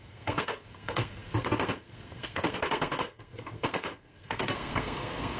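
Bench chisel paring the end of a slot in ash by hand: sharp clicks and ticks in quick clusters as the edge cuts the wood fibres.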